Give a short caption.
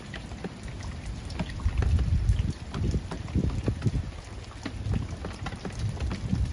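Steady rain falling, a dense patter of drops.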